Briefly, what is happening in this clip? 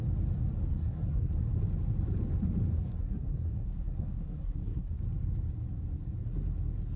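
Steady low rumble of a car driving slowly on wet pavement, heard from inside the cabin, with a few brief swells.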